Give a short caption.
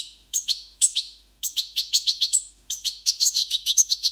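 Several fledgling European goldfinches giving rapid, high-pitched begging chirps in quick runs while being hand-fed.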